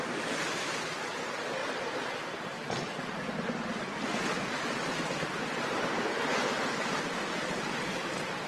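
Small lake waves washing and splashing against shoreline rocks: a steady rushing wash that swells and ebbs in surges.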